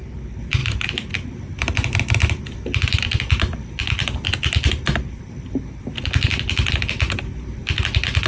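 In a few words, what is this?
mechanical keyboard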